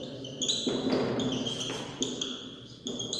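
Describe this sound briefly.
Marker pen writing on a whiteboard: a series of short high squeaks as each stroke is drawn.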